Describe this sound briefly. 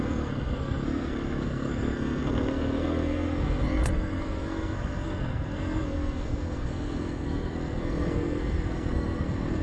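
KTM 350 EXC-F single-cylinder four-stroke dirt bike being ridden, its engine note rising and falling with the throttle.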